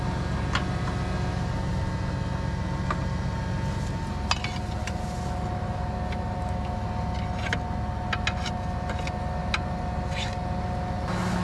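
Tractor engine idling steadily, with a few light clicks over it.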